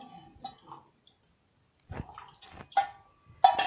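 Thin batter poured from a steel vessel into a pan, faint at first. After a short silence come several sharp clinks and scrapes of a utensil against the pan, the loudest near the end.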